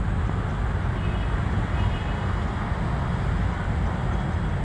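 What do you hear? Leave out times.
Steady low outdoor rumble.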